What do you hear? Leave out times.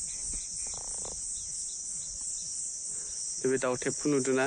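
Steady, high-pitched chorus of insects outdoors, unbroken throughout.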